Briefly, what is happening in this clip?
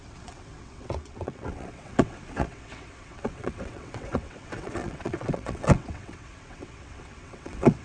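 Cat biting and clawing at the corner of a cardboard box.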